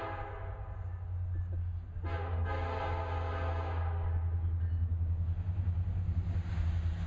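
Air horn of an approaching Union Pacific EMD SD70ACe diesel locomotive sounding two long blasts, the second ending about four seconds in. Under them, the low rumble of the locomotive engines grows louder as the train draws near.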